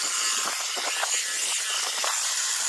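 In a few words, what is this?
hedge trimmer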